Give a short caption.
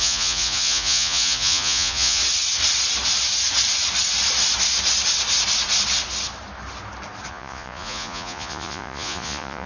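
Hand sanding of a plaster wall around the opening for a recessed wall light, with fast back-and-forth scratchy strokes of sandpaper.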